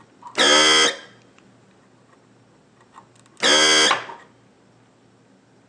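Hakko 808 desoldering gun's built-in vacuum pump buzzing twice, about half a second each time, as it sucks molten solder off the old bridge rectifier's pins.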